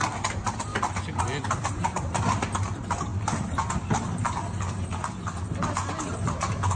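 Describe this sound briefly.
Horse's hooves clip-clopping steadily as it pulls a carriage, over a steady low rumble from the moving carriage.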